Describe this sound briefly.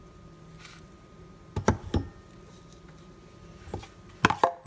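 Metal ice cream scoop knocking and clinking against a stainless mixing bowl and a plastic plate while scooping ice cream.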